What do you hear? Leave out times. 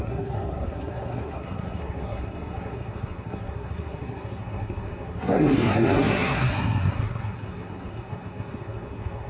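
Yamaha R15 V2's 150 cc single-cylinder four-stroke engine idling through an open HP cone air filter fitted in place of the stock airbox.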